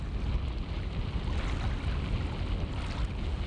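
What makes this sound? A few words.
wind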